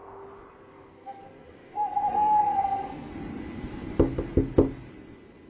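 An owl hooting in wavering notes, a short note followed by a long quavering one, then a higher falling hoot near the end; in between come four quick, sharp knocks.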